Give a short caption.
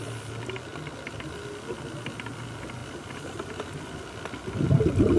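Underwater sound: a steady hiss with four swells of rumbling bubbles, the sound of a scuba diver exhaling through a regulator.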